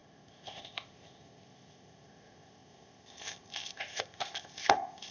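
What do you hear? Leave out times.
Wooden chopsticks mixing wet minced shrimp in a stainless steel bowl.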